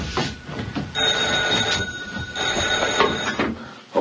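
Old wall-mounted telephone's bell ringing in bursts of about a second, with short gaps between.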